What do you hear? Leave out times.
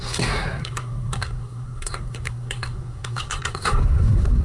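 Typing on a computer keyboard: irregular runs of quick key clicks.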